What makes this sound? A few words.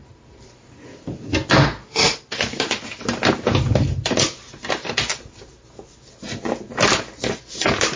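plastic packaging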